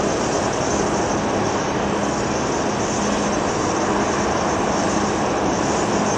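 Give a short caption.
Jet engines of a taxiing Boeing 747-8 Freighter, four GE GEnx engines at low taxi thrust.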